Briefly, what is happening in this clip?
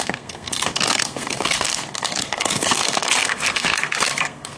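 A small plastic-foil Konapun whipped-cream powder sachet is crinkled and torn open by hand.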